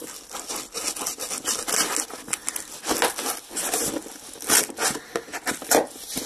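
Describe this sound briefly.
Cardboard shipping box being worked open by hand.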